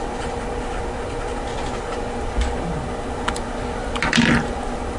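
Marker writing on a paper notepad: faint scratches and light ticks, then a sharper click with a short rustle about four seconds in.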